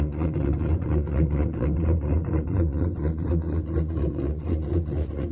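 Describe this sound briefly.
2015 Ram 1500's 5.7 L Hemi V8, with an aftermarket cam, long-tube headers without catalytic converters and a Flowmaster stainless muffler, idling steadily soon after a cold start.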